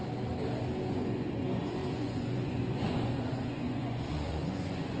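1/10-scale 2wd electric RC buggies with 17.5-turn brushless motors running laps on an indoor dirt track: a steady mix of motor and tyre noise.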